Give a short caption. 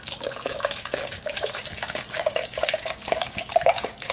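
Water poured in a steady stream from a shaker bottle into a plastic shaker cup, the filling note rising slowly in pitch as the cup fills. A few sharp knocks come late on.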